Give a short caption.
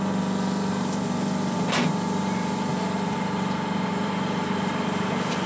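New Shuttle rubber-tyred people-mover car running on its guideway, heard from inside the car.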